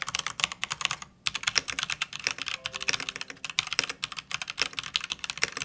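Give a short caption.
Typing on a Varmilo VA-87M tenkeyless keyboard with EC Sakura electro-capacitive switches: a fast, dense run of keystrokes broken by a few short pauses.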